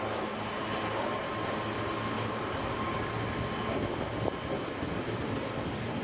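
Freight train's container wagons rolling past close by: a steady rumble and clatter of wheels on rail, with a thin steady whine above it and a single sharp click near the middle.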